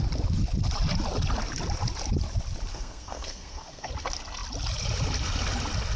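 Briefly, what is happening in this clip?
Sea kayak paddling: double paddle blades dipping and splashing, with water trickling off the blades and along the hull, fading to quiet as the kayak moves off.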